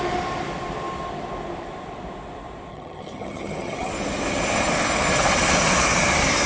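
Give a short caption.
Electric multiple-unit trains passing through a station.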